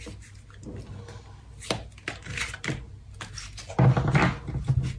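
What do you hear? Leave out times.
A deck of tarot cards being handled and shuffled on a table: a steady run of quick flicks and taps of card on card.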